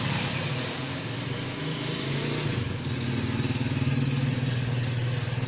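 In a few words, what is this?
vehicle engine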